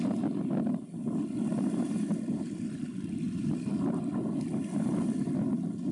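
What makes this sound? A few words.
wind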